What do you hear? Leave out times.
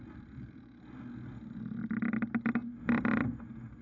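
Water rushing along the hull of a Farr 280 sportsboat under sail.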